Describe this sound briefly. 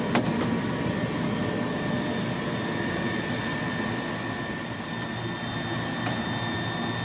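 Babyplast micro-injection molding machine running with its sprue separator's ridged spindle turning: a steady mechanical hum with a few fixed tones. A few sharp clicks come through it.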